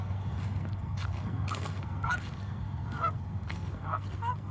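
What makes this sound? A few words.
goose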